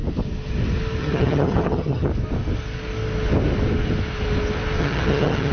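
New Holland T7.315HD tractor's six-cylinder diesel running under load while pulling a seven-furrow plough, a deep engine rumble with a steady whine over it, growing louder over the first second or so as the tractor comes closer.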